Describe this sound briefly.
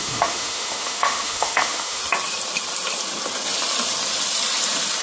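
Wooden spoon stirring diced onions into a frying sauce in a pan, the sauce sizzling steadily and the spoon knocking against the pan.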